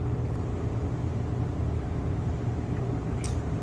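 Steady low background hum of the room, with a single faint click about three and a half seconds in.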